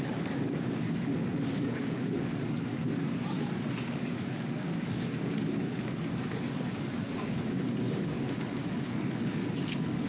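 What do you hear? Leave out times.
Steady rain falling on pavement and grass, with scattered light ticks of drops hitting; the hail has stopped and only rain is left.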